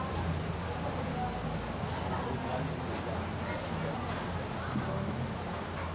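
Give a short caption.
Steady hiss of background noise with faint voices of other people talking under it.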